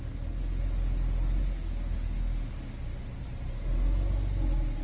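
Diesel engine of heavy earthmoving machinery running, a deep continuous rumble that swells and eases a couple of times.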